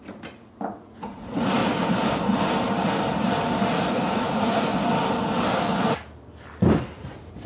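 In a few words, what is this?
rock tumbler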